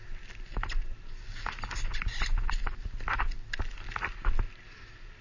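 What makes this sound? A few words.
snowboard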